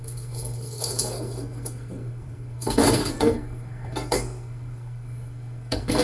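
Carbon steel wok knocking and scraping against the gas stove's burner grate as it is shifted and set down: a series of metal clanks, the loudest about two and a half seconds in.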